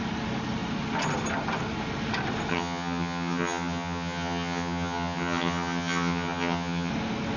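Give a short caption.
Diesel engine of heavy earthmoving equipment running steadily under load.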